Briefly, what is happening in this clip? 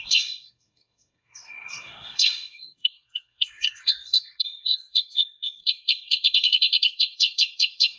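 Cucak kuricang (black-headed bulbul) calling.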